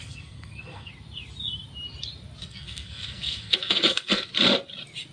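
Knife slicing thin chips from a peeled raw cassava root on a cutting board: a run of short cuts and taps of the blade on the board, starting a little past halfway through.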